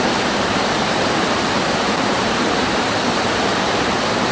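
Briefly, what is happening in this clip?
Steady rush of whitewater pouring over waterfalls and rock cascades on a steep creek.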